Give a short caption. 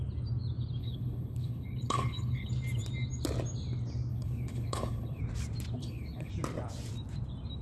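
Pickleball paddles striking a plastic ball in a doubles rally: sharp pops at uneven intervals.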